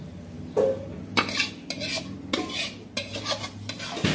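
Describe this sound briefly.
Metal spatula and spoon scraping and knocking against a metal wok as cooked chicken feet in chilli sauce are scraped out onto a plate.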